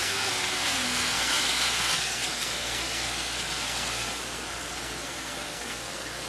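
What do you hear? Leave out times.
Dried anchovies sizzling as they stir-fry in a stainless steel pan.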